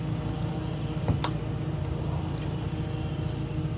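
A steady low mechanical hum with a sharp click about one and a half seconds in.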